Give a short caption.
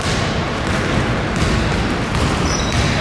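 Ball thuds and running footsteps on a gym's wooden floor, echoing in a large sports hall.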